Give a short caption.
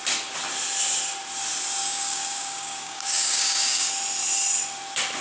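A man breathing hard, with long hissing exhales after straining to clean a heavy anvil.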